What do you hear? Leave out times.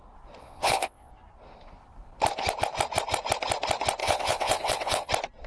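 Airsoft guns firing.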